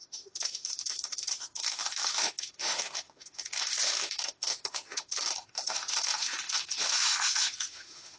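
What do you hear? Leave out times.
Hockey card packs being handled and opened: foil pack wrappers crinkling and tearing, with cards rustling against each other.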